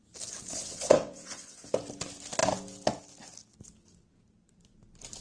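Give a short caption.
Plastic packaging bags crinkling and rustling as they are handled around a TV box, in several bursts with short pauses and a few sharp crackles.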